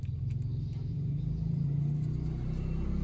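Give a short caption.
Plastic action figures and their accessories handled over a plastic bag: scattered sharp clicks and crinkles.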